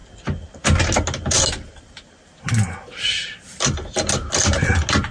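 Irregular clicks and knocks in several quick clusters, like small objects being handled, with a brief rustle about three seconds in.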